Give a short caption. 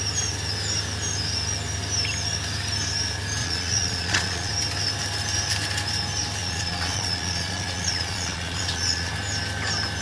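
A crowd of young Japanese quail in their cages, chirping: many short high peeps overlapping in a constant chatter. A steady low hum runs beneath.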